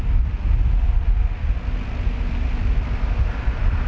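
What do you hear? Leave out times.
2TE116 twin-section diesel locomotive's 16-cylinder 5D49 diesel engines working hard under load as they haul a heavy freight train up a grade, heard from far off: a deep rumble with a faint steady turbocharger whistle over it.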